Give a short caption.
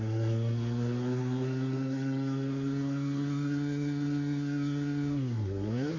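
Dodge Neon four-cylinder engine running on a test stand, warm after a compression test.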